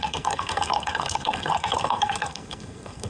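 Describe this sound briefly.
A plastic spoon stirring tea in a glass mason-jar mug.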